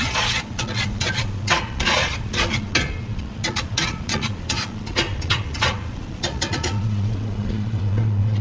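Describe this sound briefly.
Metal spatula stirring and scraping a stew in a cast-iron skillet.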